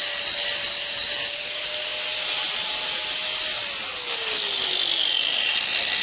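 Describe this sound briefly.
Handheld angle grinder running with a steady whine while grinding the edge of a steel lawn mower blade to sharpen it, a loud harsh rasp of the disc on metal.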